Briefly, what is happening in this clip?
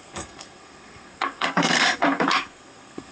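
Small metal hand tools (a cross wrench, a T-handle wrench and a flat spanner) set down and clattering on a wooden tabletop.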